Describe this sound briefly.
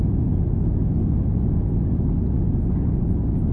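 Steady low rumble of an Airbus A350-900 cabin in the climb after takeoff: engine and airflow noise heard inside the cabin at a window seat.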